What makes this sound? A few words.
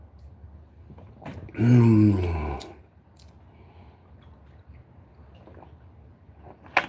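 throat clearing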